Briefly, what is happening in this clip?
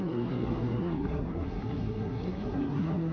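Yamaha EX Sport WaveRunner's 1049cc three-cylinder four-stroke TR-1 engine running under way at a steady pitch.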